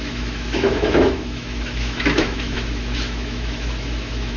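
Refrigerator door swung shut with a thump about a second in, then a lighter knock a second later, over a steady low hum.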